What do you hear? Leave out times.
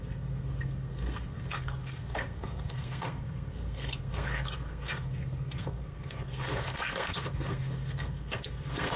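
Homemade glittery borax slime being stretched, pressed flat and squeezed by hand, giving irregular sticky clicks and pops that come in quicker, louder spells.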